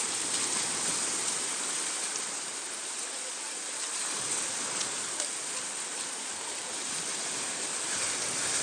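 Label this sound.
seawater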